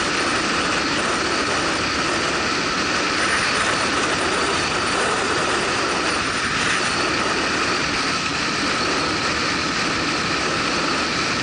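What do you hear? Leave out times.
Motorcycle riding at a steady speed: the engine running evenly under a constant rush of wind and road noise.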